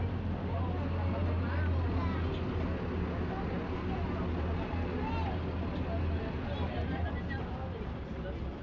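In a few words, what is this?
bus engine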